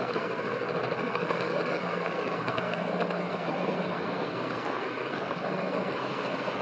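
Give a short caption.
Model train rolling along its track, a steady rumble and motor hum picked up by a camera riding on a flatbed car.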